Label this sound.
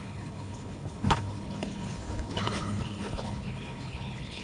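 nature ambience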